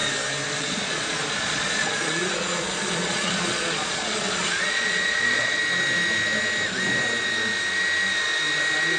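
Electric hydraulic pump of an RC Volvo EC480D model excavator whining steadily as it works the bucket and swings the upper body. The whine steps up in pitch about four seconds in and dips for a moment near eight seconds as the hydraulic load changes.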